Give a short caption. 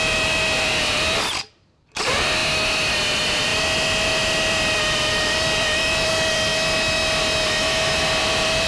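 DeWalt DCD999 FlexVolt Advantage brushless hammer drill running on high in hammer mode, driving a masonry bit into hard concrete: a steady high whine over rapid hammering.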